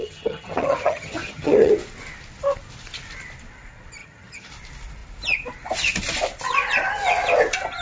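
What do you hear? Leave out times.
Aseel chickens clucking in short repeated calls.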